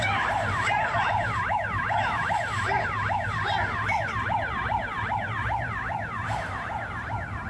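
A siren wailing in a fast yelp pattern, its pitch sweeping quickly up and down two or three times a second, fading out near the end. A steady low hum runs underneath.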